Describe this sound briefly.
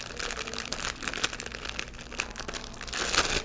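Bubble wrap and a clear plastic bag crinkling and rustling in irregular bursts as hands unwrap and handle a packed bundle.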